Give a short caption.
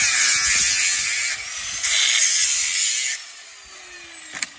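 Handheld power tool cutting into the metal frame of a baby buggy.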